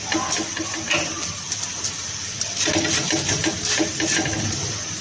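Bread slices frying in ghee on a hot iron tawa: a faint sizzle with small scattered crackles and ticks. Near the end come a few light taps as a slice is picked up and turned by hand.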